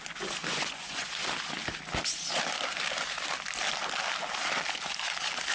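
Irregular rustling and crinkling throughout, with a few sharp clicks.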